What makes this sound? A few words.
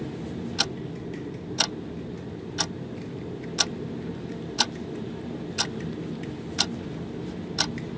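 telephone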